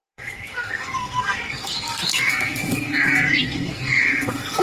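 Domestic pigeons cooing in their coop, with short bird chirps about once a second.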